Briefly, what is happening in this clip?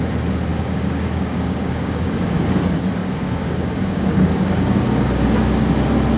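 The Cummins ISC inline-six diesel of a 1999 NovaBus RTS transit bus, heard from on board while the bus is running in service.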